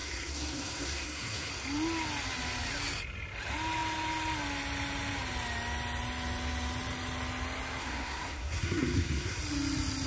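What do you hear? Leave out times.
Huina 1593 RC excavator's electric motors whining as it slews and works its boom, arm and bucket.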